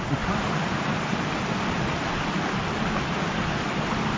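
Small creek running steadily, water spilling over a beaver dam.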